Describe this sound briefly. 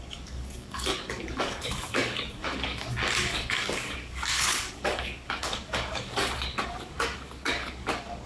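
Close-miked wet chewing and mouth smacks while eating sweet sticky rice from a spoon, a run of short, irregular clicks and squelches.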